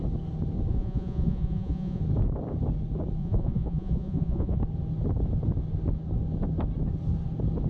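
Open speedboat running at speed: heavy wind buffeting on the microphone over the steady drone of the boat's engine and the rush of spray and water against the hull.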